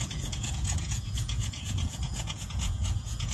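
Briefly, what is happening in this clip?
A bang fai, a Thai homemade black-powder rocket.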